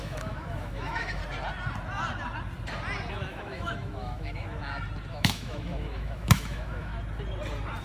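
Two sharp smacks of hands striking a volleyball, about a second apart, the second the louder, over background chatter of people talking.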